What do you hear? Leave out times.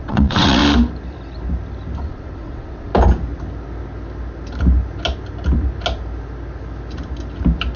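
Power drill-driver running in about eight short bursts.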